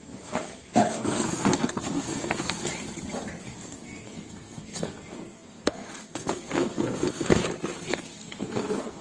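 Fattening pigs at a feed trough while dry feed is scooped out of a woven sack and poured in from a plastic scoop. The noise comes in two louder spells, one starting about a second in and another near the end.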